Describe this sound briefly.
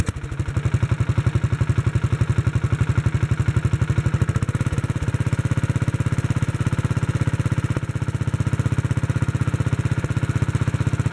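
The tractor's replacement Kohler K91 four-horsepower single-cylinder engine starts up: a few brief knocks.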